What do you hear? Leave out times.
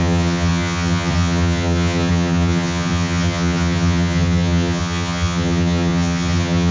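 Steady rain falling during a thunderstorm, with low rumbles of thunder swelling and fading several times.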